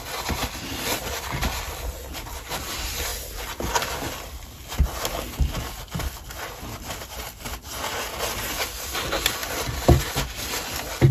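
Tissue rubbing and wiping inside the plastic brew-unit compartment of a Smeg bean-to-cup coffee machine, sweeping coffee grounds out onto paper, with a few light knocks.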